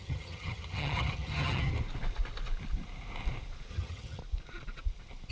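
Handling noise in an inflatable kayak: a string of light knocks and thumps with brief rustles as a freshly landed largemouth bass is lifted and set on a plastic fish-measuring board, with louder rustling bursts about half a second in, about one and a half seconds in, and near the end.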